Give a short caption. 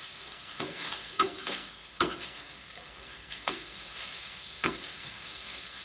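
Beef and lemongrass sizzling in a stainless-steel frying pan on a gas burner, with a steady hiss.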